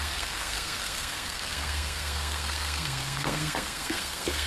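Tomatoes, onion and garlic sautéing in hot oil in a nonstick frying pan, sizzling steadily, with a few sharp clicks of the stirring spoon against the pan in the last couple of seconds.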